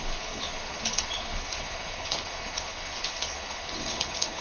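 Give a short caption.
Pet budgerigars in a cage, mostly quiet.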